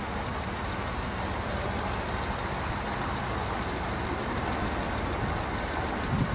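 Car engine running steadily with an even low drone while an engine-killing additive is poured into it. A short low bump comes near the end.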